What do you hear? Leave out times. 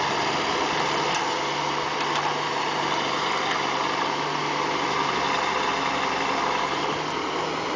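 Versatile 875 four-wheel-drive tractor's diesel engine running steadily under load as it tows a wrecked semi-truck through a field.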